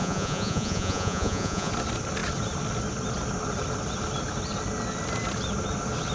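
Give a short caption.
Outdoor ambience: a steady high hiss with faint, scattered bird chirps and a few light clicks.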